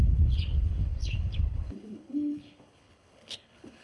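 Small birds chirping repeatedly over a low outdoor rumble, which cuts off suddenly just before two seconds in. Just after that comes a single short low coo, then only faint chirps.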